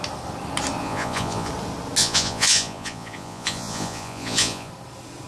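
A few sharp metallic clicks from the action of an aluminium-framed GSG 1911 .22 pistol being worked by hand, about five clicks spread between one and a half and four and a half seconds in.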